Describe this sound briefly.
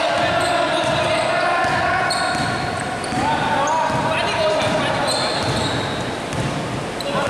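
A basketball being dribbled on a wooden gym floor, its bounces echoing in a large sports hall, with players' voices calling out during play.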